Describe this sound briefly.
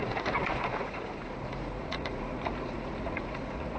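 SUV driving slowly over a rough, rutted dirt track, heard from inside the cabin: a steady low engine hum with frequent knocks and rattles as the suspension and body take the bumps.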